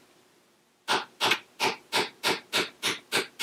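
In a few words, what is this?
hammer and punch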